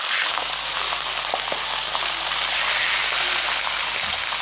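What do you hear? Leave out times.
Raw mutton leg slices sizzling in desi ghee in a hot cast iron skillet as more pieces are laid in, with scattered crackles and pops: the meat starting to sear.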